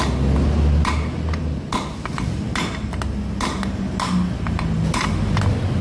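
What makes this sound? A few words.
hammer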